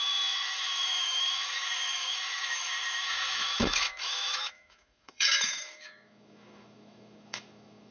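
Portable band saw cutting through steel bar stock: a steady motor whine that stops about four and a half seconds in, with a knock just before it stops, followed by a loud metallic clatter. Near the end, three short bursts of welding over a low steady hum.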